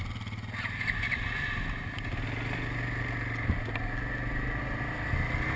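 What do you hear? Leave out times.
ATV engine running under way on a dirt road.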